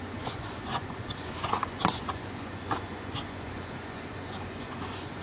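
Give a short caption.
Wooden stick stirring finished compost in a tub: scattered soft scrapes and crumbly rustles with a few sharper clicks.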